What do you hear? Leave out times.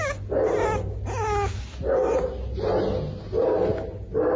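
Black French bulldog puppy barking in a run of about ten short, high yaps, evenly spaced.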